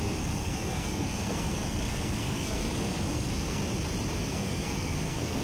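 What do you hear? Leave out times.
Water blasting from a dam's outlet valves in wide cone-shaped jets of spray: a loud, steady rush with a deep rumble underneath.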